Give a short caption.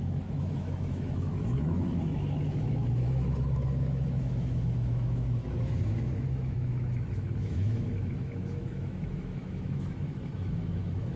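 Dodge Hellcat muscle cars' supercharged V8 engines running as the cars roll slowly past one after another, loud, with the engine pitch rising and falling a few times.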